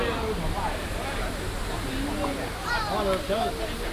十分風景特定區, Pingxi District, New Taipei City - Walking in the Falls Scenic Area
Walking in the Falls Scenic Area
New Taipei City, Taiwan